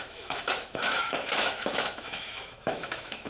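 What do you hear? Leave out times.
A webbed aluminium folding lawn chair being handled and set down on a concrete floor: a quick run of light clicks, knocks and rattles of its metal frame.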